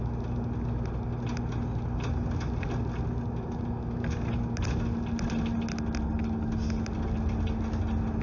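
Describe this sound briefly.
Dennis Trident double-decker bus under way, heard from inside the upper deck: a steady diesel engine drone with frequent rattles and clicks from the bodywork.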